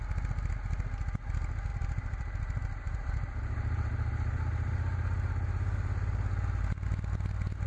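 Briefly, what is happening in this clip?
Triumph Bonneville T120's parallel-twin engine running under way. Its pitch drifts slowly up and down with road speed.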